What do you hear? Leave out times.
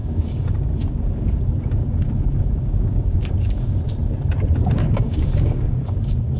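Road and engine rumble inside a moving car's cabin, with scattered light clicks and knocks.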